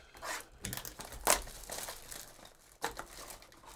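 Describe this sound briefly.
A foil trading-card pack being torn open and its wrapper crinkled.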